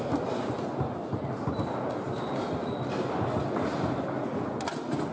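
Foosball table in play: a continuous clatter of rods and figures rattling over a steady hall din, with a few sharp knocks of the ball being struck near the end.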